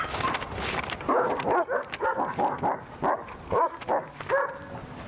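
Dogs barking and yipping in a quick run of short, sharp calls, about three a second.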